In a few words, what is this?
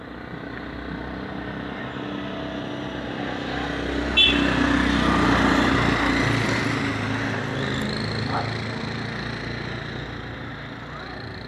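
vehicle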